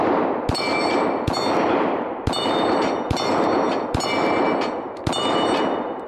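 Glock 23 Gen 5 pistol in .40 S&W fired about seven times, roughly one shot a second. Each shot is followed by the clang and ring of a struck steel plate and a long echo.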